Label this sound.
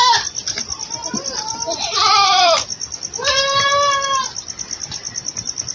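goat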